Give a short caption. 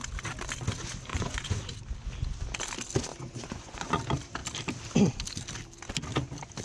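A striped bass flopping in a landing net on a boat deck: irregular thumps and knocks, with the net and its frame rattling as it is handled.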